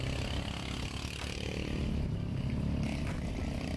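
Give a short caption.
Motorcycle engine running on the move, with wind rushing over the microphone.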